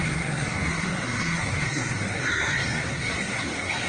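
Outdoor ambient noise with a low rumble that fades out over the first two seconds, and one short bird call about two and a half seconds in.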